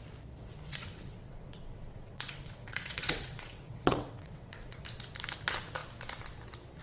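Trading card pack wrapper being carefully torn open and crinkled by hand, giving scattered soft crackles, with one sharp click a little under four seconds in.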